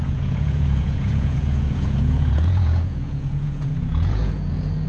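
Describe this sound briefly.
Off-road 4x4 engine revved up and down over and over.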